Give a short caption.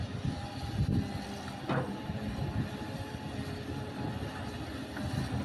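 Hitachi hydraulic crawler excavator's diesel engine running steadily under load while it swings.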